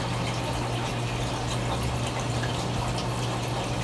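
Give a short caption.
Aquarium filtration running: a faint, steady trickle and drip of water from a hang-on-back filter and under-gravel filter, over a steady low hum.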